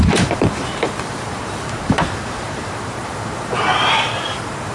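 Knocks and thuds of heavy gear being shifted in the cargo area of a van, loudest at the start, then a short scrape about four seconds in.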